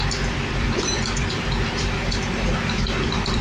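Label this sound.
keyboard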